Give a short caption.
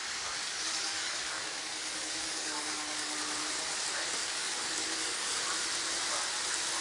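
N-gauge model train, a Kintetsu 22600 and 12200 series limited-express set, running on sectional track: a steady hiss of wheels and motor with a faint hum.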